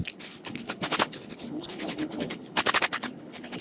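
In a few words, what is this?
spray can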